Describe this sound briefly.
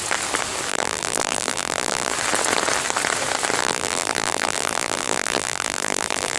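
Rain falling steadily, with many separate drops clicking sharply on hard surfaces over a constant hiss.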